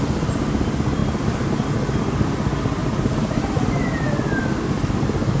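Steady low rumble of background noise with no speech, with a faint thin falling whistle about four seconds in.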